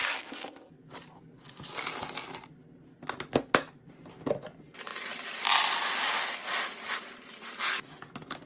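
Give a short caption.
Refill-and-restock handling sounds: laundry detergent pods dropping into a glass jar with the plastic pouch crinkling, and the metal lid of a small glass spice jar being handled. Many sharp clicks and clinks.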